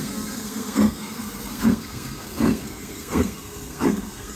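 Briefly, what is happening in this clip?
Steam locomotive pulling away from a stand.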